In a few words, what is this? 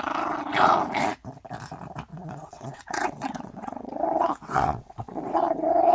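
dog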